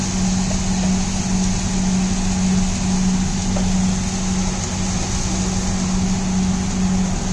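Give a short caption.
Chicken 65 being stir-fried in a carbon-steel wok on a gas burner, over a steady low mechanical hum from the kitchen equipment.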